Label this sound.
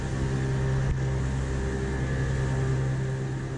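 outboard motor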